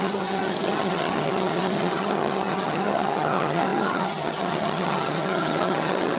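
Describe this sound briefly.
Several two-stroke motocross bikes racing on a supercross track, their engines revving and falling over one another in a steady, continuous din.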